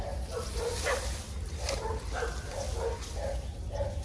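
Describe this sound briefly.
An animal whining in short, repeated calls throughout.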